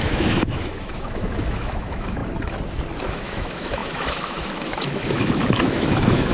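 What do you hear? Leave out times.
Wind buffeting the microphone over the wash of sea waves, a steady rushing noise that swells and eases.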